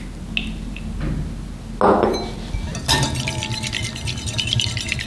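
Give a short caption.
A wire balloon whisk beating egg yolks and vegetable oil in a glass mixing bowl.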